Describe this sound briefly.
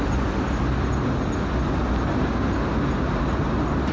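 Steady low rumble of a vehicle engine idling, over a hum of background noise.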